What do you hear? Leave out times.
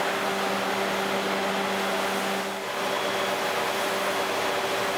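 Fire truck engines running steadily at high revs to drive the pumps feeding the ladder's water stream: a loud, even rush with a steady hum.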